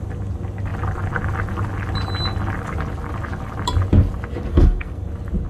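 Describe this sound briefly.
Udon broth simmering in a frying pan.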